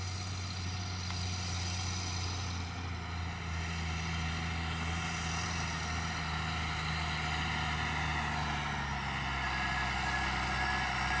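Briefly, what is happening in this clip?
Terra-Gator 8103 lime spreader's diesel engine running steadily as it drives across a stubble field spreading lime.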